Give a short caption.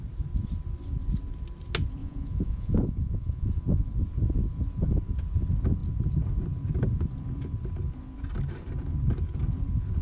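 Small metal parts of a Harken winch being scrubbed and handled while old hardened grease is cleaned off, heard as scattered sharp clicks and knocks. A steady low rumble runs under it throughout.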